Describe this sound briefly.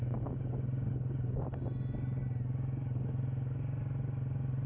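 A motorcycle engine running steadily with a low drone while riding a rough dirt track, with frequent clatter and knocks from the bumps.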